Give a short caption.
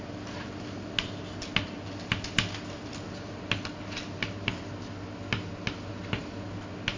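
Chalk on a blackboard.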